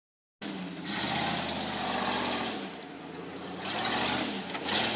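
Jeep Grand Cherokee's engine revving hard under load, its pitch rising and falling, with repeated bursts of hissing noise over it. The sound cuts in suddenly about half a second in.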